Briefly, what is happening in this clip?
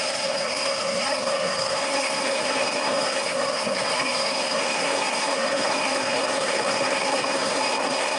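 Scheppach SD1600V scroll saw cutting through thick aluminium plate: a steady motor hum with a harsh rasping of the blade in the metal.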